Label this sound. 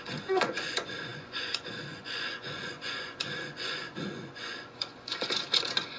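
clicks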